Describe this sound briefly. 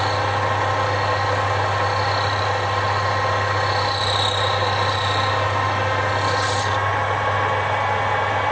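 Sherline micro lathe running steadily while a carbide-insert boring bar cuts the inside of a bronze bush, a steady motor hum with short high squeaks coming and going.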